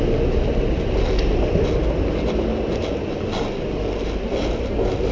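Steady low rumble of street traffic and wind on a body-worn camera's microphone, easing a little midway, with a few faint clicks and knocks.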